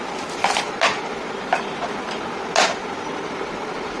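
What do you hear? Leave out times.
Small, sharp clicks and knocks from handling the plastic connectors and anchor cords of a Peak Design Slide Lite camera strap. There are about six, spread irregularly.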